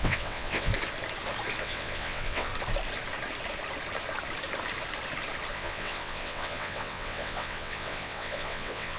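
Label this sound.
water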